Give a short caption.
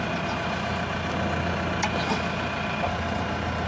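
Large diesel engine idling steadily.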